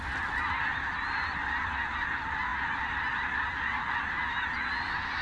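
A large flock of snow geese calling: a dense, steady chorus of many overlapping honks with no pauses.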